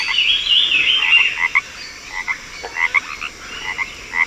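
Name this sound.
frog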